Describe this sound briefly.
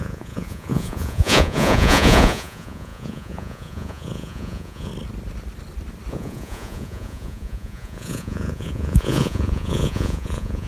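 Siamese cat purring right against the microphone, a steady run of low pulses.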